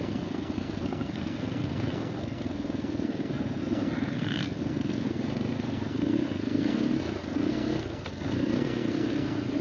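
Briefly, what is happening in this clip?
KTM 500 EXC-F's single-cylinder four-stroke engine running as the bike is ridden, its pitch rising and falling as the throttle is worked, with a few short knocks.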